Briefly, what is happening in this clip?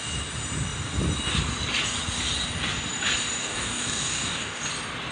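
Diesel railcar rolling slowly into a station, its wheels squealing in high, thin tones over the low rumble of the running gear.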